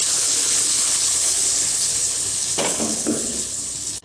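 Ground onion gravy paste hitting hot tempered oil in a kadhai, sizzling loudly and slowly dying down. There are a few light knocks about three seconds in, and the sound cuts off abruptly near the end.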